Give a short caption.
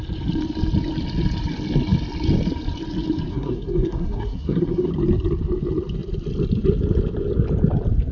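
Diesel being poured from a plastic canister into a tractor's fuel tank filler, a steady pouring with a tone that rises slightly as it goes.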